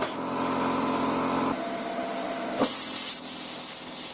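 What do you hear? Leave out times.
Parkside PPSK40A1 plasma cutter cutting 1 mm sheet metal: a steady hiss of the arc and air jet over the hum of its built-in compressor.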